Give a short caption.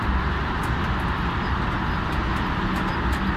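Light rain falling: a steady hiss with scattered sharp drop ticks, over a constant low rumble of distant road traffic.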